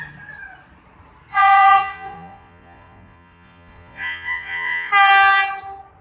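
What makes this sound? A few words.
train horn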